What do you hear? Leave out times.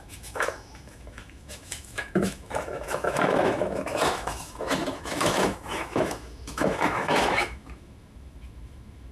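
Cardboard packaging being handled: a quick run of scrapes, rustles and knocks as inner boxes and a cardboard insert are lifted out and pulled open.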